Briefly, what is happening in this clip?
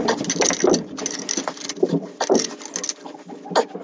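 Metal pipe fittings and a hand tool being handled at a water pipe and valve, giving irregular clicks, taps and light scrapes, over a faint steady hum.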